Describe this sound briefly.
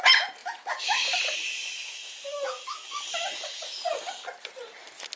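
A litter of Cane Corso puppies whining and yelping together in many overlapping high, bending cries: hungry puppies crying for food.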